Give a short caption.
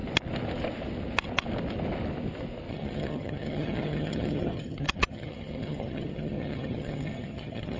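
Ibis mountain bike descending a dry dirt trail: a continuous rumble of tyres and wind on the microphone that swells and fades.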